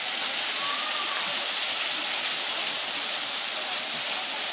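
Steady rush of water pouring from a wooden flume onto the waterwheel of an old water-powered gristmill.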